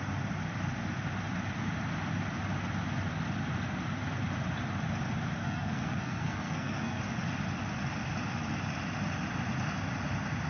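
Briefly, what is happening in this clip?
Panesar Crop Tiger combine harvester fitted with a straw management system, running steadily with its engine and threshing machinery working as it cuts rice.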